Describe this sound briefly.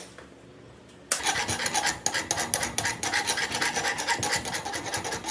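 Hand file rasping back and forth across the cast-metal base of a hydraulic jack in fast, continuous strokes.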